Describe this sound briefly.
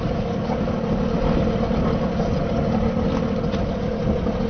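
Boat motor running steadily at low speed.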